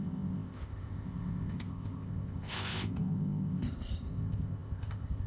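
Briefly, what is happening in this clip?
Motorcycle engine running.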